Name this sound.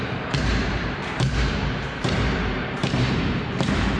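thuds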